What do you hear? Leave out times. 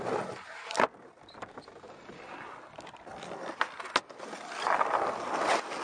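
Skateboard wheels rolling on rough asphalt, with sharp clacks of the board's tail popping and the board landing. After a quieter first stretch with a few scattered knocks.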